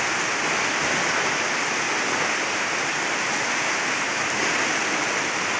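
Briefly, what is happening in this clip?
Steady, even rushing noise of water, with no distinct strokes or splashes.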